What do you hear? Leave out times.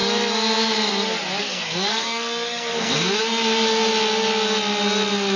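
Petrol chainsaws carving into wood, the engines revving up and dropping back again and again as the throttle is worked through the cuts.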